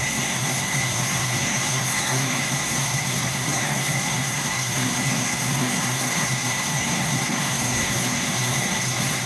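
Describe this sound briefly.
Kenwood stand mixer running at a steady speed with an even whine, its whisk beating egg whites while 121 °C sugar syrup is streamed in for Italian meringue.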